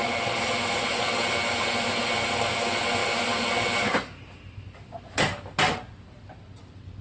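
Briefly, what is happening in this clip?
Food processor motor running at high speed, mixing cake batter in its bowl with a steady whine.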